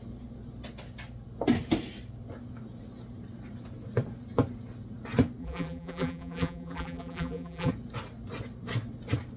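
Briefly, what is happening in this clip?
Danish dough whisk stirring thick, wet bread dough in a plastic mixing bowl.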